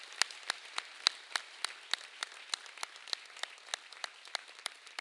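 An audience applauding, with one close, loud clapper striking steady claps about three times a second over the crowd's clapping.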